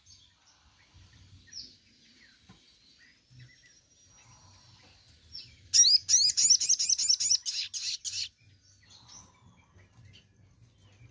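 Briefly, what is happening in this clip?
Male olive-backed sunbird singing.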